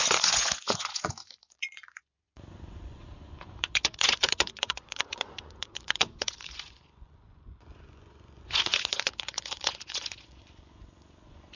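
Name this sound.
crushed glass and plastic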